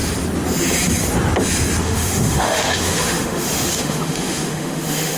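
Wind rumbling on the microphone of a chest-mounted camera in a kayak, dropping away about four seconds in, with a couple of faint knocks as a magnet-fishing rope is hauled back in hand over hand.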